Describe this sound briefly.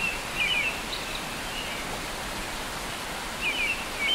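Small birds chirping in short, scattered bursts over faint, steady outdoor background noise.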